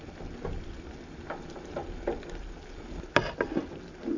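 Teriyaki chicken sizzling in a frying pan on a camp stove, with a few light knocks and clatters of cookware and a wooden cutting board. The sharpest knock comes about three and a half seconds in.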